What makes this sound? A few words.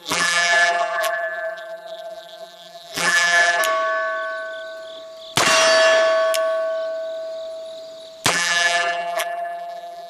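revolver shots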